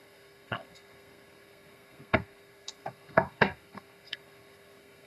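Light taps and clicks of a clear acrylic stamp block being pressed and tapped onto an ink pad to ink the stamp. There are about eight short, scattered clicks, the loudest a quick pair about three and a half seconds in.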